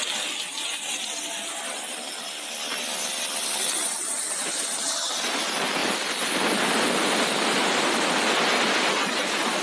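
Food extrusion line running: a steady, noisy mechanical whir from the extruder as it pushes out a continuous dough rope. The noise grows denser and a little louder about five and a half to six and a half seconds in.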